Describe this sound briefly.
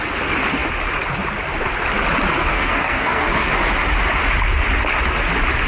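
Small sea waves lapping and washing against shoreline boulders, a steady rushing wash of water.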